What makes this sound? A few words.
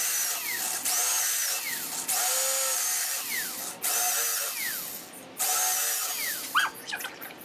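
power drill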